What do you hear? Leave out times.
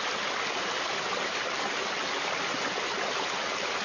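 Rocky mountain stream flowing steadily over small cascades, an even rushing hiss of falling water.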